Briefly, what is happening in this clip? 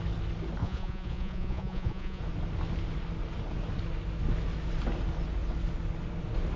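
Suzuki Jimny driving off-road, its engine running at a steady drone under wind and road noise, with a few light knocks and rattles.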